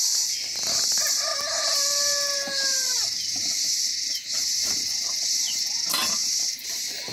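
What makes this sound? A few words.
rooster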